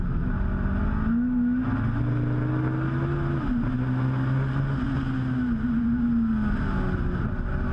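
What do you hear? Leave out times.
Westfield Megabusa Turbo's turbocharged Suzuki Hayabusa four-cylinder engine at race pace, heard from on board, its note rising and falling over and over as the revs climb and drop.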